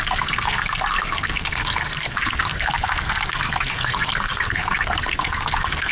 Source-Seine, France - Seine stream
The Seine river is 777,6 km long. This is here the sound of the river when it's still a very small stream, flowing into the mint plants. The river is near to be impossible to see, as there's a lot of vegetation.
July 2017